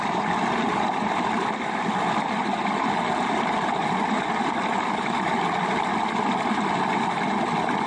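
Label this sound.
stream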